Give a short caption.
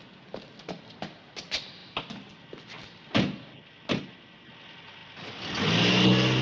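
A run of sharp, separate clicks and knocks.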